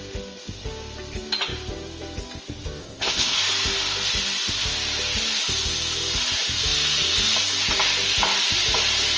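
Onions frying quietly in hot olive oil. About three seconds in, ground beef goes into the pan and a loud, steady sizzle starts suddenly, with a spatula scraping and stirring the meat.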